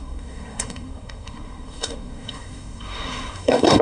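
Sparse light clicks of plastic and wire being handled as old wire connectors on a plug socket's cables are undone. Near the end comes a short cluster of louder clicks and knocks.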